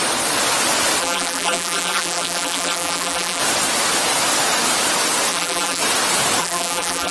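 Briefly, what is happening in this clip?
Torrential rain pouring down steadily, a dense even hiss.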